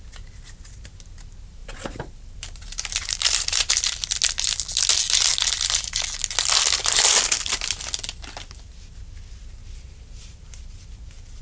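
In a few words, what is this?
card pack wrapper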